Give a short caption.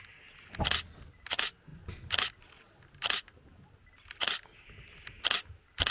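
Camera shutters clicking: about a dozen single shutter clicks at irregular intervals.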